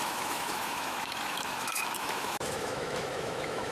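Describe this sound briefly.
Samosas deep-frying in hot oil: a steady sizzle with many small scattered pops. The sound changes abruptly a few times.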